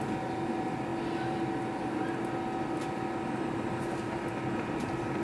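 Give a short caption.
Steady hum of a regional train heard from inside the passenger car, with a few faint steady tones running through it.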